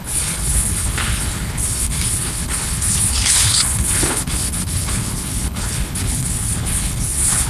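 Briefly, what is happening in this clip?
Aerosol spray paint can hissing as letters are sprayed onto a wall.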